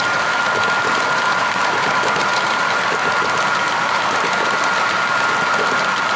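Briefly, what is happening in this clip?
Model coal train's hopper cars rolling steadily over track, a continuous rattling run of wheels with a thin steady whine over it.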